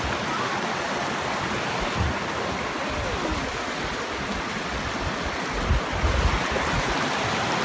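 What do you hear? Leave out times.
A rocky mountain creek rushing over stones and small cascades, a steady flowing-water rush.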